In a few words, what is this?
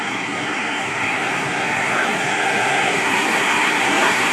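spillway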